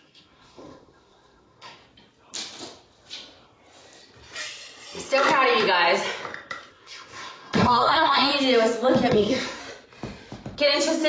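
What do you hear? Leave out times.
A woman's voice talking and calling out in bursts.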